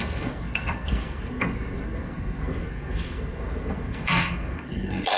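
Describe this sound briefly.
A few faint knocks and one sharp thump.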